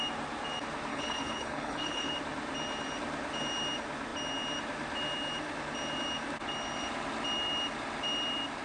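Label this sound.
reversing alarm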